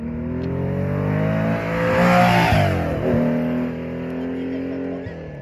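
Classic Porsche 911 rally car's engine accelerating hard as the car passes, its pitch climbing to the loudest point about two and a half seconds in. The pitch then drops sharply as it goes by and upshifts, and there is another gear change near the end as it pulls away.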